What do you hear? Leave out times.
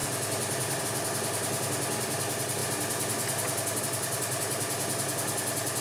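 Steady hum of an electric motor running at constant speed, even and unchanging throughout.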